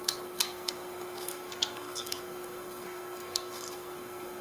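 A person chewing a piece of beef jerky, faintly, with a few short, sharp clicks scattered through it.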